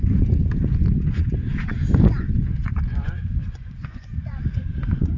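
Footsteps and a pushchair rolling along an asphalt road, giving an irregular run of clicks and knocks over a low rumble on the microphone.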